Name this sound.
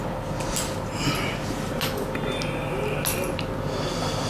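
bangles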